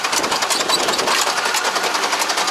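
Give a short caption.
Yanmar YT333 tractor's diesel engine and a small walk-behind machine's engine running steadily at close range during field work.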